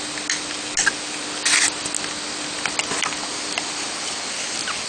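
Several sharp clicks from the antenna rotator's microswitch end switch as its lever is worked by hand: three about half a second apart, a short scrape, then two more close together about three seconds in.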